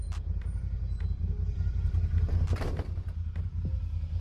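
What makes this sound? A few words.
ATV engine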